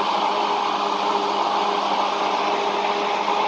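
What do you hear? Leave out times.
Sliced onions sizzling in hot oil in a pot, with scattered clinks of a spatula.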